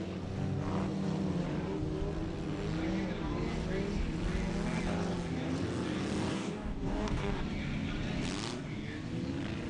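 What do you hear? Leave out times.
Several old stripped-down race cars' engines running hard together as they race around a muddy dirt track, the engine notes rising and falling as the cars accelerate, lift and pass.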